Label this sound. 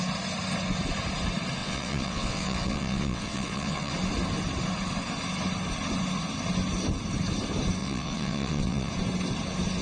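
combine harvester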